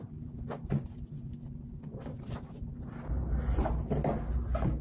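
A cardboard iPad Pro box being handled and opened: a sharp knock about a second in, then from past the middle a low scraping rub with a few knocks and rustles as the lid is worked off the box.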